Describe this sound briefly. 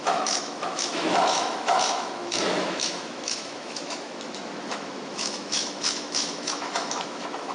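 Metal wrench and wire-rope cable clamp hardware clicking and clinking as the clamp nuts are tightened down on steel cable at a thimble. The clicks are short and irregular.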